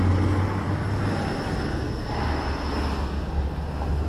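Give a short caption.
Downtown street traffic.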